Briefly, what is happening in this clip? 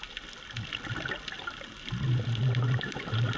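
Scuba breathing through a regulator, heard underwater: a hiss on each inhale.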